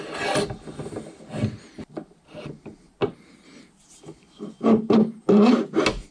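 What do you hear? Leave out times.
Small arbor press pushing a bearing assembly onto a variable-speed disc pulley through a wooden block.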